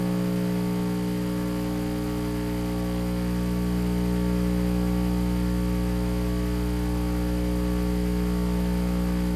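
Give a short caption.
Steady electrical mains hum, a low drone with a stack of overtones, with nothing else standing out over it.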